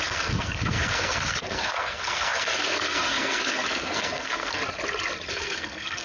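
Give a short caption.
Rice being washed by hand in a woven bamboo basket sitting in a steel basin of water, sloshing and splashing.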